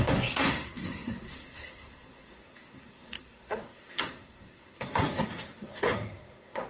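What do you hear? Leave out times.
Scattered sharp knocks and clacks, about a dozen in all.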